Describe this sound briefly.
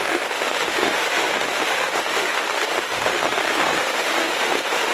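Heavy rain falling steadily, a dense, even patter of countless drops.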